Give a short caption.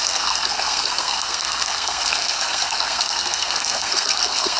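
Steady soft rain: an even, unbroken hiss of falling rain with no single drops standing out.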